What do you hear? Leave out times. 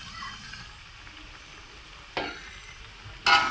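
Cassava combro balls frying in oil in a wok, with a few short knocks as the metal ladle turns them.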